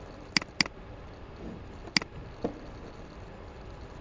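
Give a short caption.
Computer mouse clicks: a quick pair of sharp clicks.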